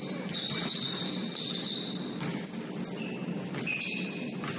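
Basketball shoes squeaking on a gym floor: many short, high squeaks at shifting pitches, mixed with sharp taps and ball bounces.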